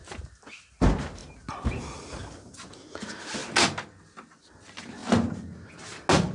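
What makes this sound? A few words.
clothes dryer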